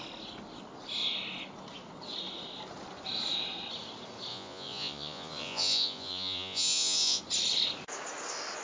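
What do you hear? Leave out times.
Young common starlings begging at a nest box.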